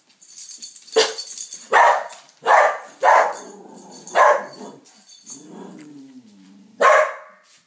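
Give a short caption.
Pharaoh hound barking in single sharp barks, about eight in all.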